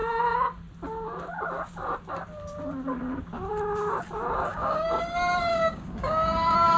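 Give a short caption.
Backyard chickens clucking and calling, a string of short calls and several longer drawn-out ones.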